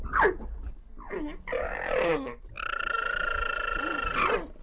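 Animal calls: a few short falling cries, then one long, steady high call lasting nearly two seconds, then a dog barking loudly in the last second.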